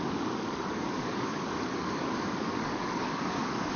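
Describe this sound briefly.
Water pouring over a low concrete river weir: a steady rushing noise that grows gradually louder.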